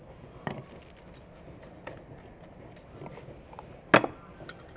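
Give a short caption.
Scattered clinks and knocks of kitchen utensils against a steel tray and an aluminium pot.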